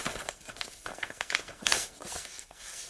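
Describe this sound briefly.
Paper envelope being handled and opened.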